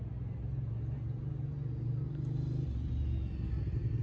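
Road traffic: a motor vehicle's engine hum with a low rumble, growing steadily louder.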